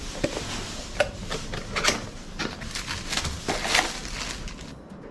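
Newly bought fishing tackle and its packaging being handled and unpacked: a string of small clicks, knocks and plastic rustling that dies down near the end.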